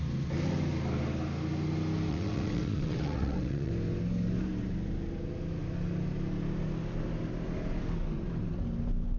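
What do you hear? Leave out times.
V8 engine accelerating hard under full throttle, heard from inside the cabin.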